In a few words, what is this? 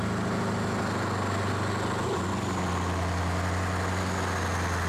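truck engine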